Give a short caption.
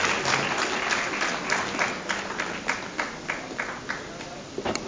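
Audience applauding.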